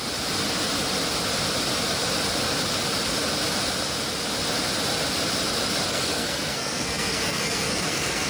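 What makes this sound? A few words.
stream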